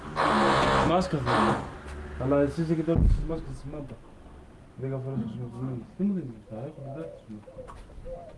Επαρ.Οδ. Φιλώτας - Άρνισσα, Αντίγονος 530 70, Ελλάδα - House renovation and local sailor
Record by: Alexandros Hadjitimotheou
Περιφέρεια Δυτικής Μακεδονίας, Αποκεντρωμένη Διοίκηση Ηπείρου - Δυτικής Μακεδονίας, Ελλάς